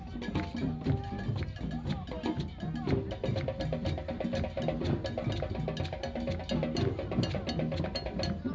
Washington Park, S Dr Martin Luther King Jr Dr, Chicago, IL, USA - Drum Circle